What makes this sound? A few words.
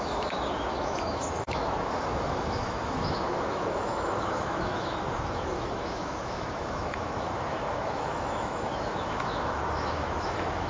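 birds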